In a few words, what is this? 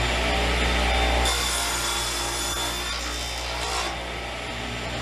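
table saw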